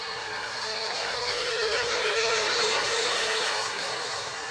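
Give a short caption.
Roban HH-60 Jayhawk 600-size electric RC helicopter flying past.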